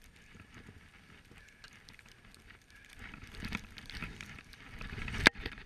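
Skis running through deep powder snow, a steady hiss full of small clicks that grows louder about halfway through, with one sharp knock near the end.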